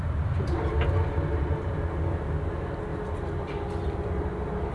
Train bar at Altea, Hiszpania - (28) BI Train passing
Binaural recording while barrier dropped, waiting for the train to pass.
Zoom H2n, Soundman OKM
Comunitat Valenciana, España, 8 November 2016